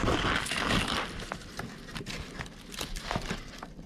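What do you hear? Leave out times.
Footsteps of a person walking through woods, an uneven run of crunches and rustles with louder steps here and there.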